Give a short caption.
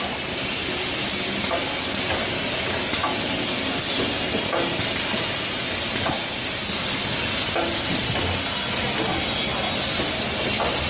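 Tissue roll bundle packing machine running.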